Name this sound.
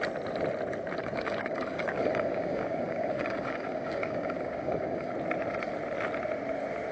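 wind noise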